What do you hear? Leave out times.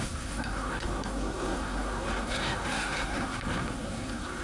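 Knife cutting chocolate cake in a cast-iron skillet: soft scraping.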